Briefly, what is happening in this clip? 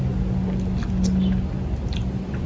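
A child eating stir-fried spicy instant noodles with chopsticks: scattered wet chewing and slurping clicks, irregular and short, over a steady low hum.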